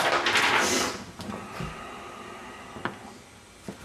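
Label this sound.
paper rustling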